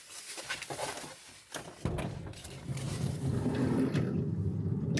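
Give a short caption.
A Renault Kangoo's sliding side door rolling open on its track with a long scrape, after a knock. Scattered knocks and footsteps follow as someone climbs out.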